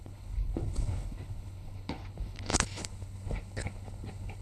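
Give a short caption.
A small Maltese-poodle cross chewing and mouthing a pink toy pig. Scattered short clicks and crunches.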